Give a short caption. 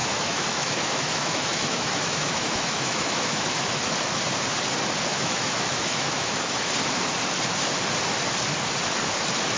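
Muddy river water rushing over a headworks weir, a loud, steady noise of churning water.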